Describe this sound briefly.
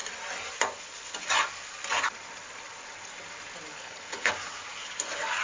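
Marinated chicken frying in a nonstick pan, sizzling steadily while a spatula stirs and scrapes through it.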